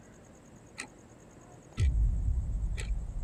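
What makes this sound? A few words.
soundtrack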